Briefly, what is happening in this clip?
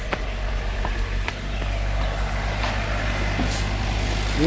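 Diesel engine of a backhoe loader running steadily as it works a gravel pile, with a few short voices.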